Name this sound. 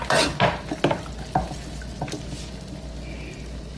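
utensil clinking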